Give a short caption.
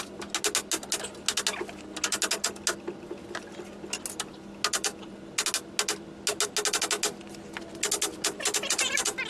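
Quick runs of sharp taps, several in a row, repeated over and over, as the walnut sofa's top rail is knocked down onto its row of 19 spindle dowels.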